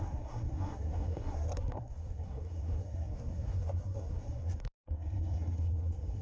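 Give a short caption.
Ride noise from a mountain bike on the move.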